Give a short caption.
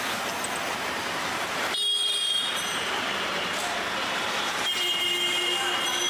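Busy street traffic noise, a steady wash of vehicles.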